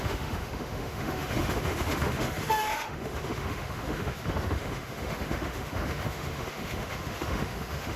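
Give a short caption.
ALCO WDG3A diesel locomotive's 16-cylinder engine chugging under power, over the steady running noise of a moving train with wheels clattering on the rail joints.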